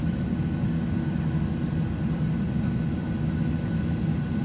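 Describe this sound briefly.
Cabin noise of a Boeing 737-800 climbing after takeoff, heard from inside over the wing: a steady low drone of its CFM56 jet engines and rushing air, with a few faint steady whining tones above it.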